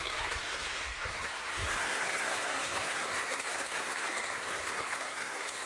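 Audience applauding steadily in a lecture hall.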